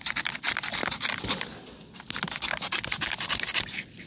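A small knife cutting and scraping the fibrous flesh of a peeled ripe palmyra palm fruit: quick rasping strokes in two runs, with a short pause about two seconds in.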